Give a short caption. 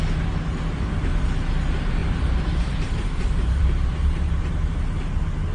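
Steady low rumble inside a car stopped in traffic, its engine idling, with rain falling on the windshield.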